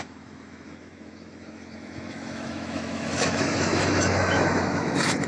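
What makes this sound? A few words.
motor vehicle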